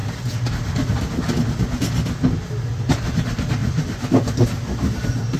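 Soapy laundry being scrubbed by hand up and down a ribbed washboard: a continuous rubbing rumble with scattered clicks and knocks from the board.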